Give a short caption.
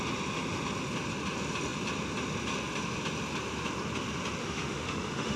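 Combine harvester running, a loud steady drone of its engine and threshing machinery, its tone shifting a few times.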